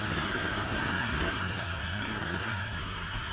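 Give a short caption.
Wind rushing over the microphone of a camera carried by a snowboarder at speed, with the board's base and edges scraping steadily over the snow.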